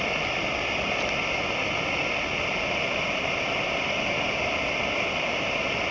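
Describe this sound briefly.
Gas torch flame burning steadily into a rusty steel sleeve: a constant, even hiss with no change in pitch or level.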